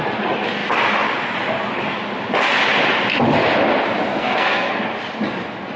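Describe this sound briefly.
Ice hockey play in an echoing rink.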